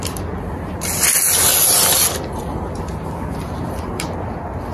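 Adhesive weather-strip tape being pulled free with a ripping hiss, lasting about a second, starting about half a second in.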